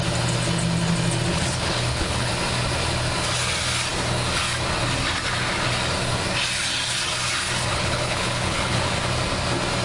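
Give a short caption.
Shop vacuum running steadily, its nozzle drawing metal chips off a brake rotor, over the hum of a JMD-15 mill/drill's motor.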